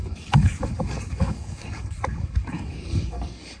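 Hard tri-fold tonneau cover being pressed down onto the truck bed rail: one sharp snap about half a second in as a panel latches, then a few lighter clicks and knocks.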